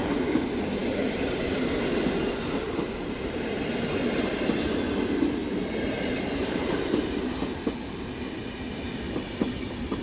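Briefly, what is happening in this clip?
PKP Intercity passenger coaches rolling past a station platform as the train arrives, a steady rumble with wheels clicking over rail joints.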